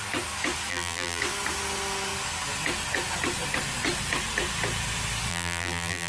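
Paintbrush scrubbing wood finish into a deeply carved wooden relief, making runs of quick ticks about three to four a second as the bristles work over the carving, over a steady low hum.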